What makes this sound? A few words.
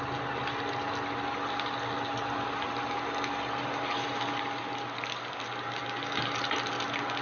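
frying oil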